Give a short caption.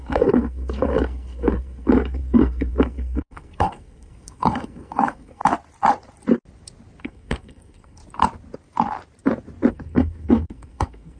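Close-miked eating sounds from cookies and cream cakes: wet chewing, sticky lip and mouth smacks and sharp crunchy clicks at an irregular pace.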